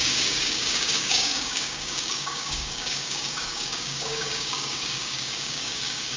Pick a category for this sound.
Sound effects > Objects / House appliances